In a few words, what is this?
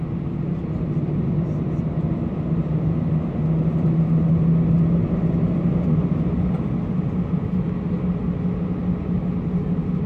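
jet engine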